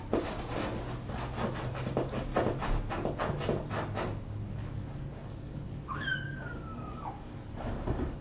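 A six-week-old kitten scratching and digging in cat litter in a litter box, a quick run of scratches for about four seconds. About six seconds in it gives one drawn-out squeaky meow that slides down in pitch.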